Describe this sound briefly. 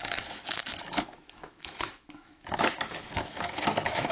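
Cardboard trading-card boxes being opened by gloved hands and foil-wrapped card packs pulled out: irregular rustling, crinkling and clicking.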